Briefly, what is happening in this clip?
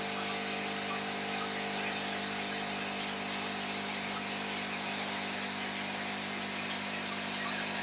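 Aquarium air pump and filter humming steadily, with an even hiss of bubbles rising from the air curtain.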